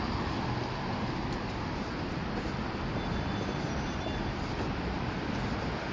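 Steady city street traffic noise: cars running on a wet road, heard as an even wash of rumble and hiss.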